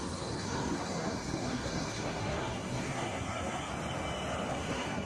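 Steady jet noise from an A-10 Thunderbolt II's two TF34 turbofan engines as the aircraft flies past.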